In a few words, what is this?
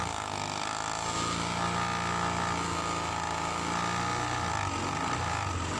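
scooter engine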